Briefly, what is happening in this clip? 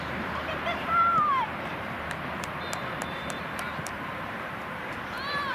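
Voices of players and spectators at a youth soccer game, short shouted calls too distant to make out, over a steady outdoor background noise.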